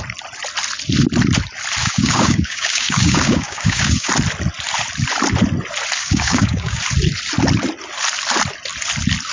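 Floodwater splashing and sloshing around someone wading through it, in uneven surges with each stride.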